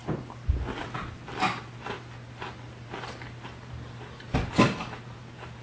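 Kettle Corn Oreo cookie being bitten and chewed: scattered short crunches and clicks over a low steady hum.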